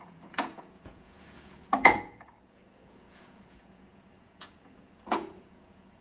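Pioneer PL-560 turntable's automatic tonearm mechanism clicking and clunking at the end of a record as the arm lifts and swings back toward its rest: four short mechanical clicks, the loudest about one and a half seconds in.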